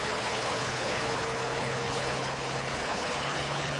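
Interstate traffic going by: a steady rush of tyres and wind noise with the low hum of a passing double-trailer truck, its pitch stepping up slightly a little past three seconds in.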